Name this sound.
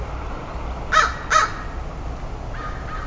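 bird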